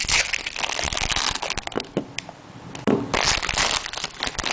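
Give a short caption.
Foil trading-card pack wrapper crinkling and crackling as it is torn open and handled.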